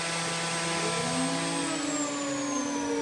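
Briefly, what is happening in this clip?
A few light clicks.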